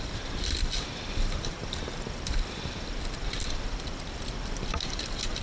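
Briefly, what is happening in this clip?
Footsteps through dry branches and forest slash: scattered rustling and small twig cracks.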